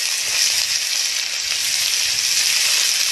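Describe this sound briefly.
Chopped onions frying in hot oil, a steady sizzling hiss as more onion is dropped into the pan.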